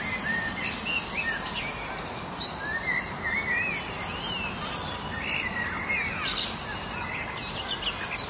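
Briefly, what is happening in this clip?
Several wild songbirds chirping and warbling over a steady outdoor hiss.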